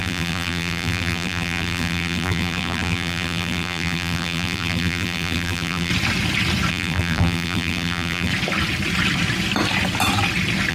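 Fish pieces sizzling in hot oil in a frying pan, a steady hiss, with a few sharp clicks in the second half, the loudest two close together near the end.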